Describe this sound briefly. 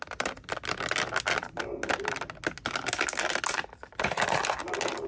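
Clear plastic blister packaging crinkling and crackling as it is handled to free an action figure: a busy, irregular run of sharp clicks and crackles.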